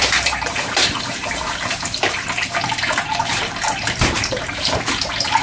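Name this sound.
kitchen clatter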